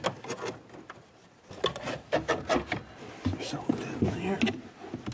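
Plastic dash trim panels on a 2013 Ford F-150 being worked loose by hand: irregular clicks, knocks and creaks of the plastic and its retaining clips, loudest about two and a half seconds in.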